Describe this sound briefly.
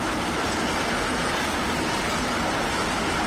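Intermodal freight train hauled by two Crossrail Re 436 electric locomotives, approaching and passing.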